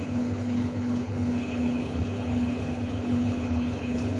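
A steady low mechanical hum with one even tone, with a faint clink about four seconds in.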